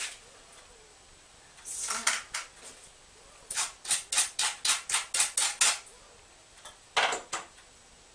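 Lemon rind being grated on a metal grater over a mixing bowl: short scraping strokes in groups, the longest a quick run of about eight strokes, roughly four a second, from about three and a half to five and a half seconds in.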